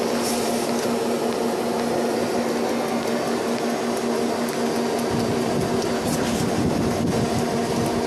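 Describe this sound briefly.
A steady mechanical hum, like a fan or motor, with faint tapping and handling noises.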